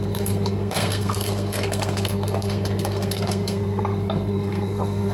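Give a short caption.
Electric aquarium air pump humming steadily, with light crackling and clicking from a plastic fish bag being handled as its knot is worked open.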